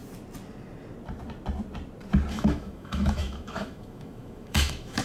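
Trading cards being handled and slipped into a plastic holder: scattered light clicks and taps of card stock and plastic, the sharpest about two and a half seconds in and again about four and a half seconds in.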